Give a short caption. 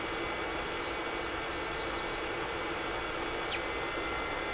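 Battery-powered Aizumi nail drill's sanding bit grinding gel polish off a fingernail: a scratchy rasp in short strokes over a steady motor hum.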